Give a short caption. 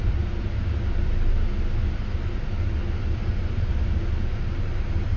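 MCV-bodied double-decker bus heard from the upper deck while under way.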